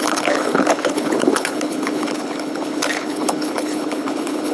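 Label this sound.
spanner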